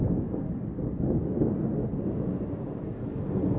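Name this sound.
thunder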